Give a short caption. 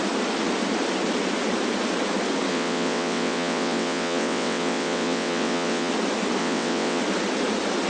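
Small river waterfalls pouring over rock ledges into pools: a steady, even rush of falling water that never changes.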